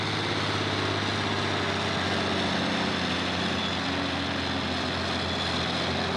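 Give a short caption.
Farm Stock class John Deere tractor's diesel engine running at full throttle under heavy load, pulling a weight-transfer sled. The engine sound is loud and steady.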